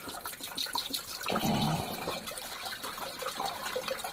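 Cleaning solution poured from a plastic gallon jug into the stainless steel tank of an ultrasonic cleaner: a faint liquid trickle, a little stronger about one and a half seconds in.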